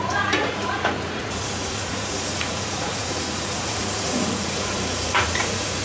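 Raisins frying in hot oil in a kadhai: a steady sizzle, growing brighter about one and a half seconds in, while a slotted metal spoon stirs them. Two sharp clinks of the spoon against the pan near the end.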